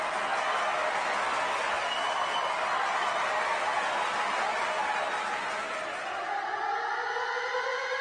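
A steady wash of noise that fades out around six seconds in, as a siren starts up and wails upward in pitch.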